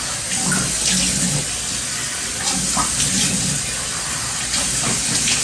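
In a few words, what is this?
sink tap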